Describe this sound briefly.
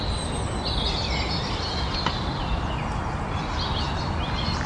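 Birds chirping and twittering over a steady background hiss.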